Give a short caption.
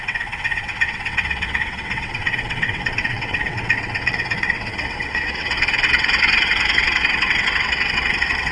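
Model diesel locomotive running along the track, heard from a camera riding on it: a steady whine from its motor and gears.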